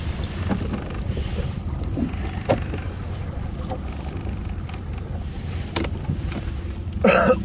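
Low, steady rumble of a small fishing boat's motor idling, with wind buffeting the microphone and a few faint clicks. Near the end there is a short, loud burst.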